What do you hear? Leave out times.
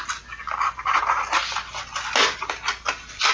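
Cardboard shipping box being opened and handled: irregular scraping, tearing and rustling of cardboard and packing.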